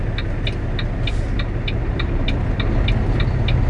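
Turn signal ticking steadily in a semi truck's cab, about three light ticks a second, as the truck makes a turn. Underneath is the low, steady rumble of the truck's engine.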